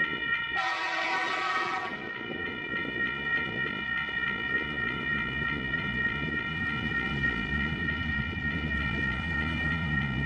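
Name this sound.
freight train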